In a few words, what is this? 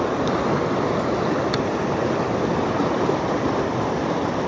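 river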